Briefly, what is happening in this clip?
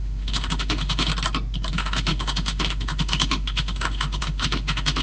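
Fast continuous typing on three mechanical keyboards in turn, with a short break between each. First a DSI Mac Modular with Cherry MX Brown switches.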